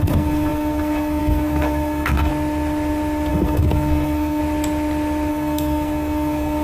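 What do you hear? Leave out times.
Steady electrical hum on the recording.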